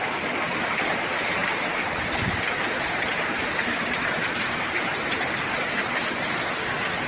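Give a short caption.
Heavy rain pouring steadily in a strong wind, a dense even hiss, with a few short low gusts of wind buffeting the microphone.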